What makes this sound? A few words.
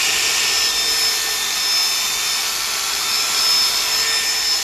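angle grinder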